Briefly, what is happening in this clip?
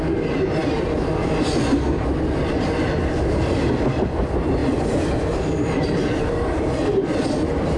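CSX freight train cars rolling directly over a camera lying on the track: a loud, steady rumble and rattle of wheels and undercarriage, with many sharp clacks of wheels over the rails.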